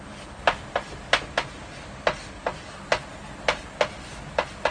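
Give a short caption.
Chalk tapping and scratching on a blackboard as characters are handwritten.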